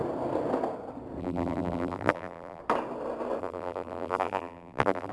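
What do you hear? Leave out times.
Skateboard wheels rolling over hard ground, broken several times by sharp wooden clacks of the board hitting the ground.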